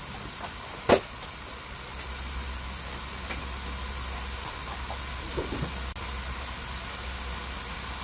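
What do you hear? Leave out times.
Raw minced beef sizzling steadily in a frying pan on a gas burner as it starts to brown, with a few sharp clicks along the way.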